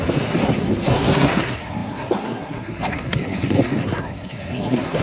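Shallow, calm seawater sloshing and swishing around the legs of someone wading through a beach trough, swelling unevenly in soft surges.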